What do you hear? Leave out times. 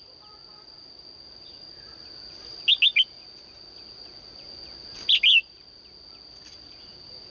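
Female red-whiskered bulbul calling.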